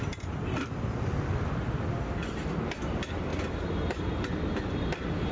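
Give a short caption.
Metal utensils clinking and knocking against stainless-steel serving pots and lids in sharp, irregular knocks, over a steady hum of street traffic.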